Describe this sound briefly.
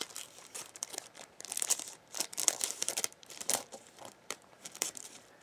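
Thin plastic shrink wrap on a DVD case being cut with scissors and torn and peeled off by hand.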